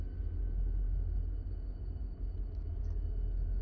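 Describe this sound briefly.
BNSF diesel freight locomotives and rolling railcars passing close by: a steady heavy rumble with a faint whine, broken by a few brief sharp clicks.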